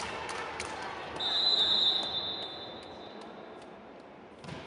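A referee's whistle blows one high, steady note about one and a half seconds in, fading in the hall's echo: the signal to serve. Sharp taps of a bouncing ball and shoes on the court come before it, and a single thump comes near the end.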